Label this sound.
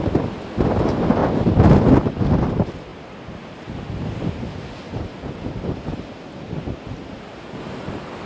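wind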